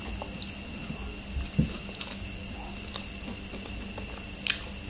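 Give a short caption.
Someone eating soft durian flesh by hand: quiet chewing with a few small mouth clicks and smacks.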